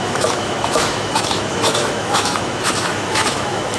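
Knife cutting food on a cutting board: a string of sharp, irregular knocks, about two or three a second.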